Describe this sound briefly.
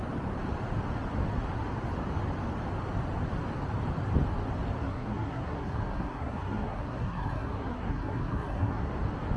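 Steady city road-traffic noise, a continuous rumble of passing vehicles.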